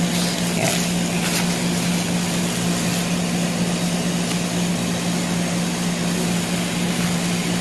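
Steady low hum of a running household appliance, with a few faint rustles of a disposable diaper being handled about a second in.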